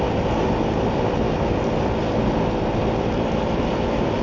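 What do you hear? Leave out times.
Motorcycle engine running on the move under a heavy rush of wind noise.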